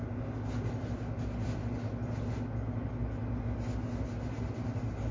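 Soft, irregular strokes of a paintbrush on canvas, brushing and lightly scratching, over a low steady hum.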